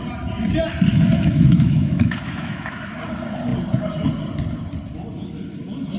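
Futsal ball being kicked and bouncing on a hard sports-hall floor, a few sharp knocks, with indistinct players' shouts ringing in the large hall.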